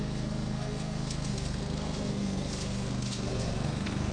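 Lawn mower engine running steadily under load, with brief crackles from cut grass now and then.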